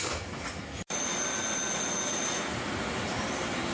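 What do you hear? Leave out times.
Tatra tram running on its track, heard from inside the car: a steady rumble and rattle that grows louder.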